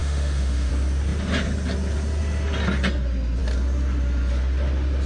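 Diesel engine of a heavy tracked machine running steadily under load, heard from inside the cab as a loud low drone, with a few short metal rattles from the machine.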